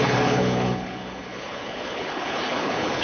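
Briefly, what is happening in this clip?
Sea waves washing in shallow water, a steady rush.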